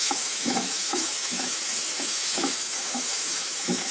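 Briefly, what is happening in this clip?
Potato wedges sizzling in oil in a non-stick frying pan while a spatula stirs and tosses them.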